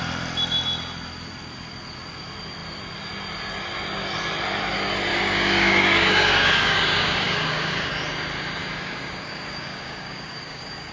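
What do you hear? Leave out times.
Motor vehicles passing on a nearby road.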